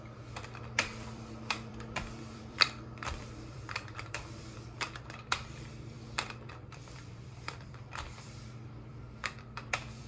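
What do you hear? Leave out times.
Plastic rolling pin working salt dough on a pastry mat over a glass tabletop.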